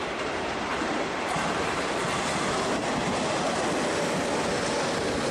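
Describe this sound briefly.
A JR 201 series electric commuter train pulls into a station platform.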